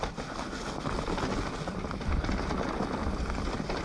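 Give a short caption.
Enduro motorcycle being ridden over a rough trail: the engine runs under a steady rush of wind and noise, with many sharp knocks and rattles from the rough ground.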